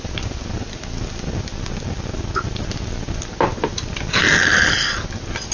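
Pork belly slices sizzling steadily on an electric grill pan, with small crackles. About three and a half seconds in there is a sharp clink, then a brief, much louder hissing burst, and a faint high ringing near the end.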